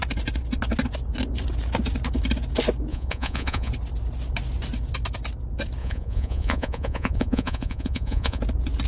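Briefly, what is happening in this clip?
A sheet of dried laver (gim) seaweed being toasted in a frying pan, crackling and rustling as metal tongs press and turn it, with many small clicks from the tongs against the pan. A steady low hum runs underneath.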